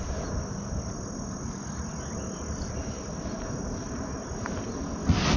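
A steady, high-pitched insect trill, like crickets, goes on without a break over a low outdoor rumble. A brief rush of noise comes about five seconds in.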